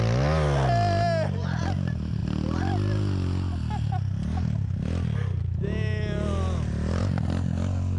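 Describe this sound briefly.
Dirt bike engine running throughout.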